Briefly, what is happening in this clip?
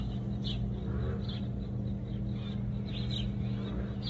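Small songbirds chirping in short, repeated notes.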